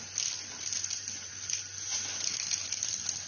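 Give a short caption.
Vacuum suction system of an inline selective lead cutter machine running: a steady high-pitched airflow hiss over a faint low hum, with frequent irregular clicks and rattles as clipped component-lead offcuts are sucked into the clear collection canister.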